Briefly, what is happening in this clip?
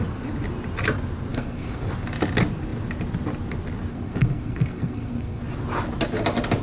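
Socket ratchet clicking in quick runs as bolts are tightened down through a plastic scooter top-case base plate.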